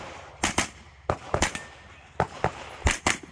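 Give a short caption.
Pistol-caliber carbine shots fired in rapid pairs and short strings during a USPSA stage, with short pauses between strings. A short metallic ring follows a shot a couple of times, as from a steel target being hit.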